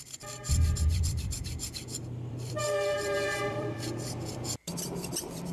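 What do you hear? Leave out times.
A metal blade scraping the coating off a copper wire in quick rasping strokes.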